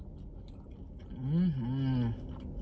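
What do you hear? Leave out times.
Close-up chewing of a chicken nugget, with small wet mouth clicks.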